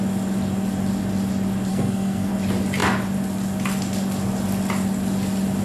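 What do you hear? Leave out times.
Electric water pump motor humming steadily, pumping water through a hose into the pool.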